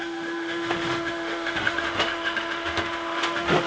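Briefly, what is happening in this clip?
Submersible bilge pump running in a bucket with a steady electric hum, pumping descaling solution through a marine diesel's raw-water cooling circuit.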